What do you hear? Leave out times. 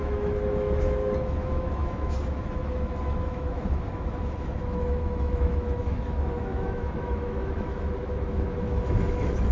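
Electric trolleybus running through a tunnel, heard from inside the cab.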